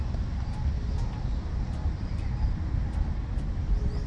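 Outdoor background noise: a steady low rumble, with a few faint high ticks above it.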